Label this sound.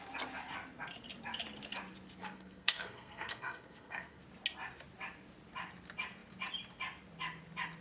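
dog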